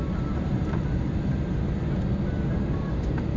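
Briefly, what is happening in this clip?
Steady cabin noise inside an Airbus A319 taxiing: an even low rumble from the engines at taxi power and the airframe rolling on the taxiway, with a couple of light clicks.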